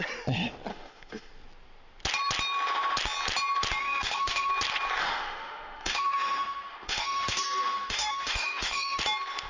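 Two fast strings of shots from a suppressed Kel-Tec Sub-2000 pistol-calibre carbine, the first starting about two seconds in and the second about six seconds in. The shots are sharp, with a steel target ringing on each hit.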